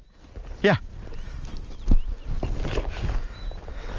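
Footsteps on a dirt track: an irregular run of soft thuds and knocks, with a short shouted call just before a second in.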